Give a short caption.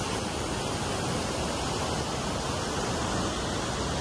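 A fast mountain river rushing over boulders: a loud, steady wash of water.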